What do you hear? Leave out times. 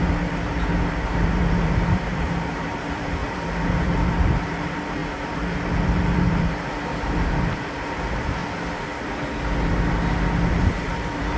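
The MV Saaremaa 1 ferry's engines and machinery running with a steady hum over a deep rumble, with a stiff wind buffeting the microphone in gusts.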